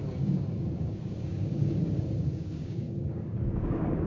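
A low, rolling, thunder-like rumble. The upper hiss dies away about three seconds in, leaving the deep rumble.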